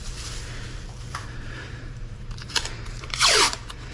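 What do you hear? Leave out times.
Masking tape ripped off the roll in short rips, four of them loud, with plastic masking sheet crinkling and rustling in between, over a steady low hum.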